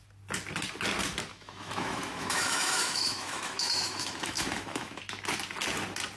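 Dry dog kibble poured from a bag into a stainless steel bowl: a dense rattle of pellets on metal that starts about half a second in and stops just before the end.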